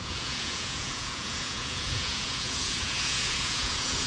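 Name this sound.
steam locomotive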